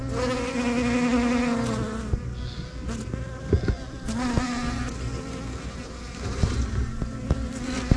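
Bees buzzing as they fly close past among ground-cover flowers. The buzz swells and its pitch sags as one passes about half a second in, and again about four and a half seconds in. A few light clicks are heard.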